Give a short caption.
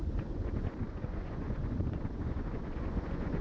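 Steady wind noise on the microphone, heaviest in the low end, over the rush of sea water at a moving ship's bow.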